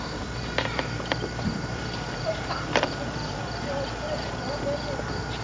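Insects chirping in a steady, even rhythm, with a few sharp clicks and faint distant voices.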